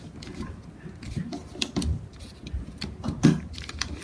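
Fingers folding and pressing a sheet of colored origami paper: faint, scattered crinkles and ticks, the sharpest about three and a half seconds in.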